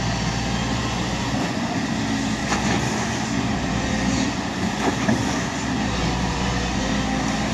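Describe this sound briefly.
Volvo crawler excavator's diesel engine running steadily while the machine digs and swings its arm.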